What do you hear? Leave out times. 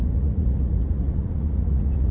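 Cabin noise of a Hayabusa Shinkansen bullet train running at full speed, about 310 to 318 km/h: a loud, steady low rumble and rush.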